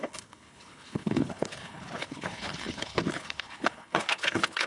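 A run of sharp knocks and clacks, a few a second, starting about a second in.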